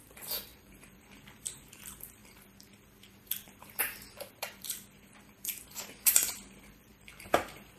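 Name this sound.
hand mixing food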